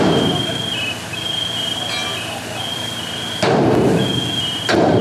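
Three heavy blows of a firefighter's hand tool against the steel body of a burning garbage truck, each a hard bang followed by about a second of rattling noise, the last two about a second apart. A high tone breaks on and off underneath.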